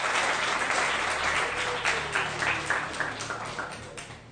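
Audience applauding. The clapping thins out to a few scattered claps about three to four seconds in, then stops.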